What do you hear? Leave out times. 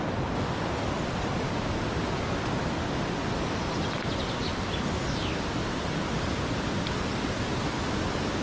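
Steady rushing water of a mountain stream.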